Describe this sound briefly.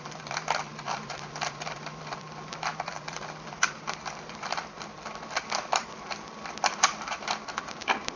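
A 3x3 Rubik's cube turned fast during a speedsolve: an irregular clatter of plastic layer turns, in quick runs broken by short pauses, over a faint steady hum.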